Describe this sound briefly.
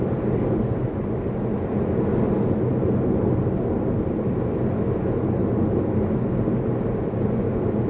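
Steady road and tyre rumble with engine hum, heard inside a moving car's cabin.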